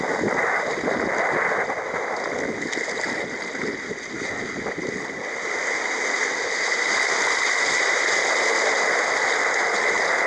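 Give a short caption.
Rough, breaking sea rushing and sloshing around a sea kayak as it is paddled through the waves, a steady churning water noise.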